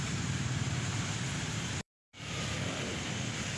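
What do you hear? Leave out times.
Street traffic noise: a steady rush of passing vehicles.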